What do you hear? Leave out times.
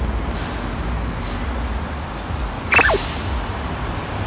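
Steady city traffic rumble of vehicles on the road.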